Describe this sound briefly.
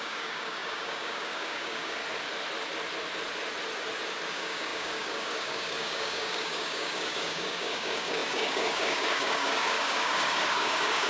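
Lionel model train running along its track, the wheels rumbling on the rails.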